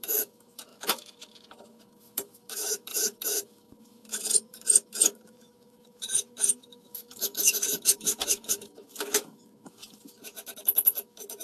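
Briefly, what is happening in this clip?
Flat hand file stroking across a steel locknut clamped in a bench vise, filing its square end.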